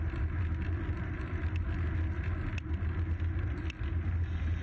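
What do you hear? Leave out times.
Wind buffeting and road vibration on a seat-post-mounted GoPro Hero 2 on a moving bicycle.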